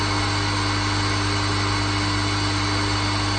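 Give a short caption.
Three-phase induction motor running on single-phase mains through start/run capacitors, giving a steady electrical hum and whine.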